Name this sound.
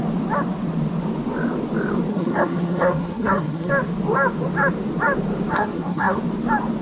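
hound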